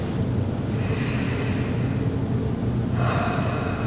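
A man's breathing, faint: two slow, audible breaths, one about a second in and a stronger one near the end, as he settles into meditation.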